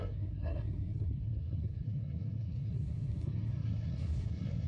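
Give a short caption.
Class 34 diesel-electric locomotive hauling a passenger train approaches and passes.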